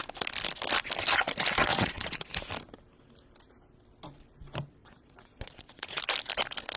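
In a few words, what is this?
card pack wrapper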